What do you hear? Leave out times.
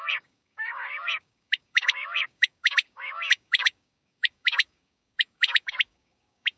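Common quail calling.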